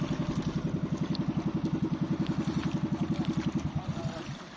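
Small boat's engine running with a fast, even putter of about a dozen beats a second, then dying away and stopping about four seconds in, leaving only a quiet wash.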